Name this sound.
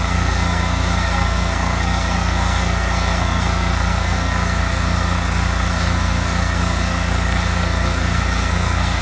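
air compressor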